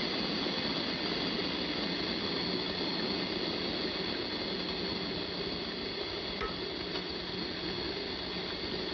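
Water running steadily from a bathroom sink tap, with one sharp click about six and a half seconds in.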